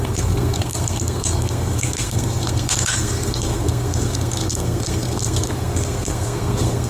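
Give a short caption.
A Maltese dog crunching and chewing hard homemade sweet potato dog cookies.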